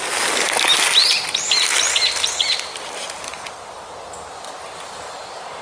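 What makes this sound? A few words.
rustling brush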